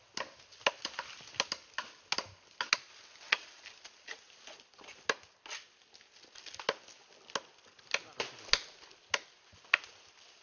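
An irregular series of sharp knocks, roughly one or two a second, over a low background.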